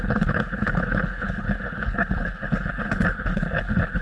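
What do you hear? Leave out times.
Sled sliding down a snowy slope.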